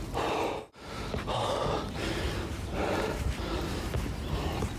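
A man breathing hard and panting, a heavy breath every second or so, out of breath from climbing uphill. The sound drops out for an instant about a second in.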